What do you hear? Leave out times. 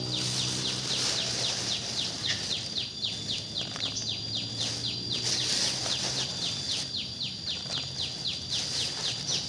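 Insects chirping in a rapid, even pulse over a steady high drone, with birds calling now and then. A fainter low tone wavers up and down underneath.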